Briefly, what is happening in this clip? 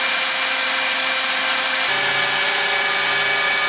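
Handheld leaf blower running steadily, a rushing air noise with a whine on top.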